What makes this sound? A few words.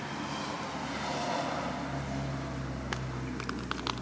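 vehicle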